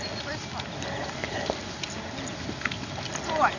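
A foxhound pack and horses moving about on grass: a faint rustling haze with scattered light knocks, and a short high call about three seconds in.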